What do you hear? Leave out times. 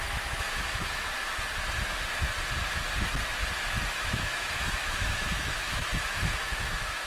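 A Can-Am Spyder three-wheeled motorcycle cruising at steady speed, its engine and road noise under constant wind buffeting on the microphone.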